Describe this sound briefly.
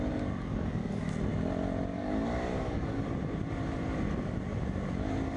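Honda CRF250 dirt bike engine running under load while riding, its revs rising and falling again and again as the rider opens and eases the throttle.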